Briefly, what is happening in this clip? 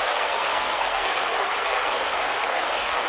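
Outdoor nature ambience.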